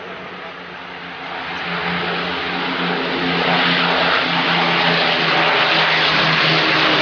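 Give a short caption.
Avro Lancaster bomber flying over.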